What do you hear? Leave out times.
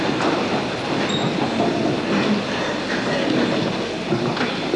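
A church congregation settling into wooden pews: steady shuffling and rustling, with scattered knocks and creaks.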